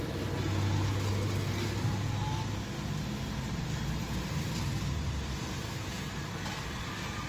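Steady motor-vehicle noise with a low engine hum that swells a second or so in and dies away about five seconds in.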